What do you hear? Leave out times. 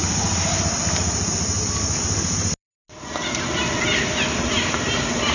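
Outdoor insect drone.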